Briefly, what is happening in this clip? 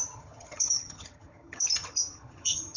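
Male lovebird giving short, shrill squawks in about four quick clusters as a hand grabs it in its cage: alarm calls at being caught.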